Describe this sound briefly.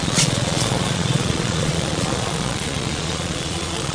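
A motor vehicle's engine running somewhere off-picture.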